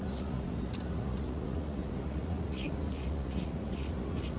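Hand ratchet wrench clicking as it is worked on a bolt, the clicks coming quicker, about four a second, in the second half, over a steady low hum.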